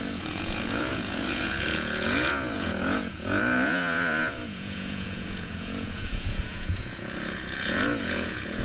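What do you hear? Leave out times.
Motocross dirt bike engine heard close up while riding, its pitch repeatedly climbing under throttle and dropping back as the rider shifts and brakes, with a few short knocks.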